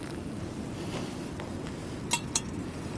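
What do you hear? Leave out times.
Small metal camping pot and cookware handled over an alcohol stove: light clinks as hot water is poured into a food pouch.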